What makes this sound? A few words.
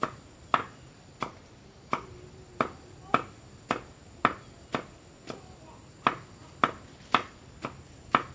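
knocking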